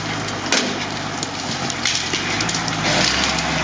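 Unimog truck's engine running steadily at low speed, its low rumble growing louder near the end, while twigs and branches crack and snap sharply over and over as it crawls through the forest.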